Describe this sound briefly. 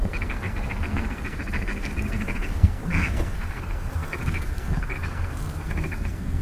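Duck quacking in quick runs of chattering notes.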